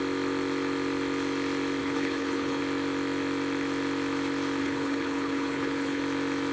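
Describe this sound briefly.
Blue Zhongyan electric PCP high-pressure air compressor running steadily under load, an even motor and pump hum, while it fills a small air tank toward 4500 psi.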